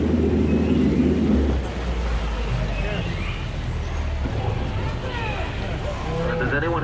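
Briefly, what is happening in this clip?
Tour boat's motor speeding up as the boat pulls away, its hum rising in pitch.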